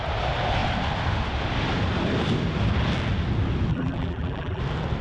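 Blue Angels F/A-18 Super Hornet jets in a three-ship formation taking off and passing low, a loud, rushing jet engine noise that swells to its loudest about halfway through.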